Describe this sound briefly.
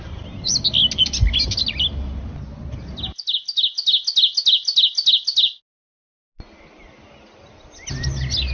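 Songbirds chirping and warbling in many short phrases over a low steady hum.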